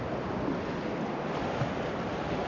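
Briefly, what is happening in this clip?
Steady rush of a fast, shallow river current.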